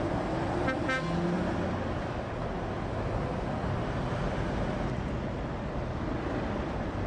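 Heavy truck diesel engine pulling away at low speed, a Volvo FH tractor unit, with steady traffic noise. A short horn toot sounds about a second in.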